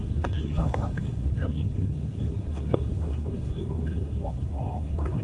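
A few short, scattered animal calls, small curving chirps, over a steady low rumble, with one sharp click about three seconds in.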